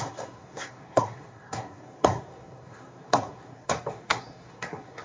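Metal spatula clanking and scraping against a metal kadai as a thick onion-tomato masala is stirred and sautéed. There are about a dozen irregular strokes, each a sharp clink with a short ring.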